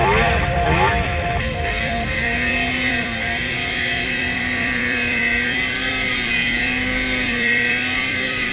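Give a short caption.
Snowmobile engine heard from the rider's seat, running at high revs that dip and pick back up several times as the sled works through deep powder.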